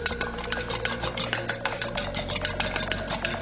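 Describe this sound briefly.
A fork beating an egg in a ceramic bowl.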